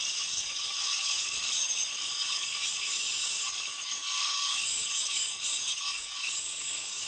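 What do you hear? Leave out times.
Benchtop power saw running and cutting through plywood, a steady high whine with hiss and rattle that rises and dips slightly as the wood is fed along a curve.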